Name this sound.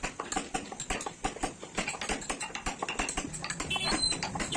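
hammer and chisel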